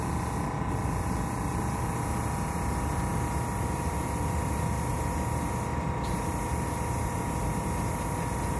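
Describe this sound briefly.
Steady mechanical hiss and hum of running machinery in the room, with a faint steady whine.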